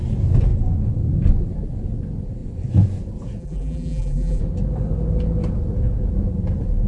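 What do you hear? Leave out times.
Low, steady rumble of a Hyundai Tucson rolling slowly at low speed, heard from inside the cabin.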